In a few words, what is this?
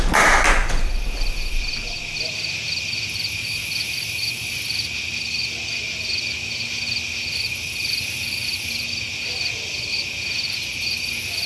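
insects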